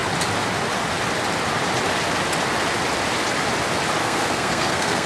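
Steady rain falling during a thunderstorm, an even hiss, with a few sharp close ticks of single drops.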